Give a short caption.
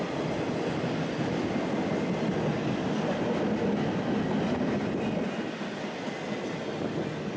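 Double-stack intermodal container cars of a long freight train rolling past: steady wheel rumble and clatter over the rail joints, with faint high wheel squeal at times.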